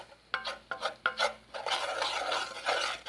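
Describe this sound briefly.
Chicken pieces sizzling as they stir-fry in a frying pan, with the spatula knocking on the pan now and then.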